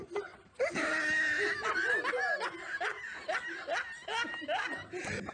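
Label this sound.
laughter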